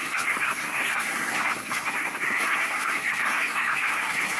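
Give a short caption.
A large flock of white broiler chickens calling all at once: a dense, unbroken chorus of many overlapping short calls that holds steady throughout.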